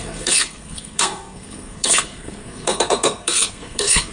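Metal spatula scraping and knocking against a steel wok while stirring a stir-fry, in irregular strokes about once or twice a second, with a quick run of scrapes about three seconds in.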